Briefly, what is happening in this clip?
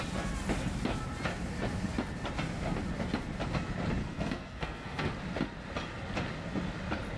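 Moving steam train riding over the rails, its wheels clattering and rumbling.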